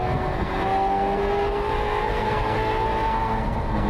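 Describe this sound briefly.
Ford Racing Aluminator XS V8, a Coyote-based engine, heard from inside a Mustang race car's cockpit, running at high revs under hard acceleration. Its pitch climbs again and again between gear changes and lifts.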